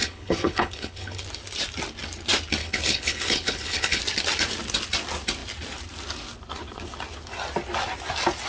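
A few light knocks as a cardboard gift box is handled and opened about half a second in, then tissue paper rustling and crinkling as it is unfolded by hand, busiest in the middle and thinning out near the end.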